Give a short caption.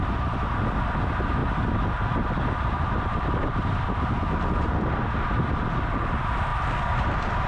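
Wind noise on the microphone of a camera riding with a road bicycle at race speed: steady, loud and rumbling, with a steady whining hum above it.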